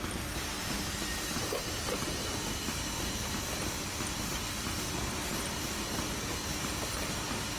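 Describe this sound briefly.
Steady hum and rush of workshop machinery running, with a few light clicks of steel die parts being handled on the bench.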